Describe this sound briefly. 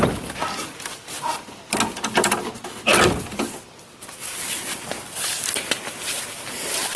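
Footsteps through grass and plants rustling against a handheld camera, with a few sharp knocks.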